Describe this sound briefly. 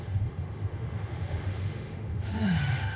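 Steady low rumble of a car driving, engine and tyre noise heard from inside the cabin.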